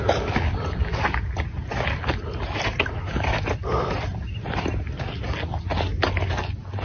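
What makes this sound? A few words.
rattlesnake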